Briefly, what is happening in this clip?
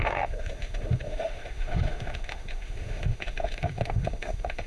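Muffled underwater sound of a camera submerged in a river.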